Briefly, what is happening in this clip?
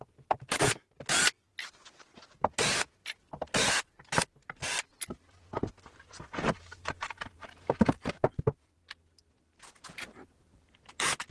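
Cordless drill driving square-drive screws into timber boards in short stop-start bursts.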